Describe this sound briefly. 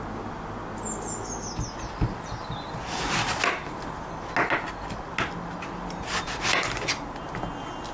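Chef's knife slicing a courgette on a wooden chopping board.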